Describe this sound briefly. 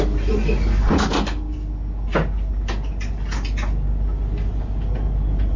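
Talent 3 electric multiple unit standing at a platform: a steady low hum from its onboard equipment, with a few sharp clicks and knocks.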